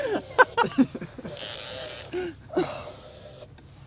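An exhausted angler grunting and breathing hard while fighting a heavy halibut on a bent rod, with the reel's mechanism rasping for about a second midway. The strained vocal sounds come mostly in the first second and twice more briefly near the three-second mark.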